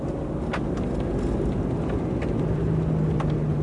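Steady low rumble and hum of a motor vehicle, with a few faint clicks, one sharper about a second in.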